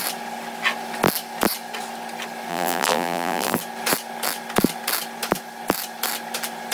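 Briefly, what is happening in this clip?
Hand tools working sheet steel.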